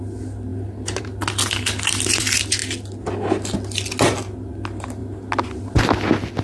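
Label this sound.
pouring liquid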